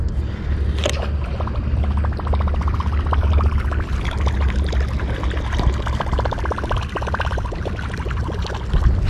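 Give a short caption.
Whopper Plopper topwater lure retrieved across calm water, its spinning tail churning the surface in a rapid run of small plops and gurgles while a baitcasting reel is cranked.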